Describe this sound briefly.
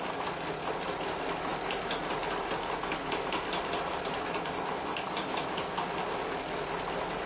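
Milling machine running with its cutter steadily facing off the hard weld build-up on a malleable cast-iron axle ring, a continuous cutting noise at an even level. The weld has hardened the iron, so the cut throws sparks and smoke.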